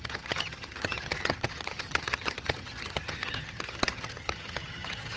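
Steady rain falling on wet brick paving and puddles, with close drops landing as sharp, irregular ticks. A low steady hum comes in near the end.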